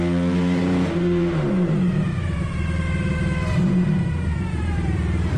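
Modified Honda TRX450R quad's single-cylinder four-stroke engine revving hard until about half a second in, then the throttle snaps shut and it winds down with a falling whine over several seconds, settling to a low, steady idle.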